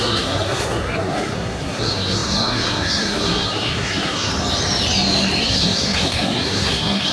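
Birds calling faintly, with repeated short chirps and falling whistles over a low background hum.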